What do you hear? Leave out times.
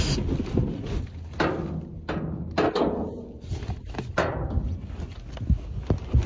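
Cardboard boxes, white board panels and foam packaging being shifted and dropped in a dumpster: irregular thumps, scrapes and rustling, a dozen or so separate knocks.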